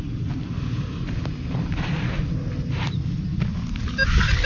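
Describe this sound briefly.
Footsteps on dry grass and dirt, with light rustles and clicks of gear being handled.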